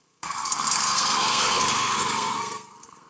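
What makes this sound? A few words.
tiller engine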